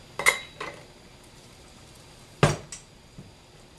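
Stainless steel mixing bowls and a spatula clanking as they are handled: a few light knocks in the first second, one louder clank about two and a half seconds in, then a couple of faint taps.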